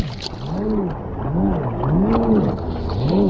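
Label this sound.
jet ski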